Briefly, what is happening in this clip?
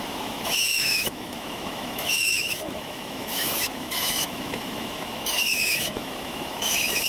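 Small band saw running and cutting resin-filled pine knotwood in short passes.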